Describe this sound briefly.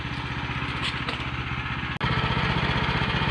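A small engine running steadily.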